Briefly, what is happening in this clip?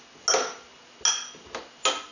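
Metal spoon stirring a cornflour and pineapple-juice paste in a glass bowl.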